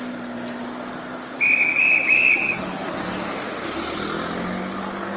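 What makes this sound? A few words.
whistle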